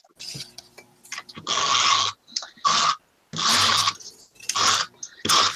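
iCraft tape runner drawn across paper in about five short strokes, laying down adhesive to stick zine pages back to back.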